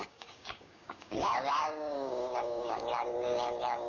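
Black-and-white cat meowing. After a short pause, one long, wavering, drawn-out call begins about one and a half seconds in and is still going at the end.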